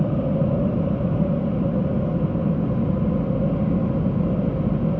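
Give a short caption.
Bombardier C951 metro train running through a tunnel.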